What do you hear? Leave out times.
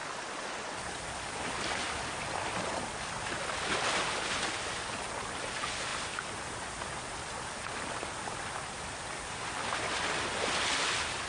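Creek water rushing over rocks in white-water rapids.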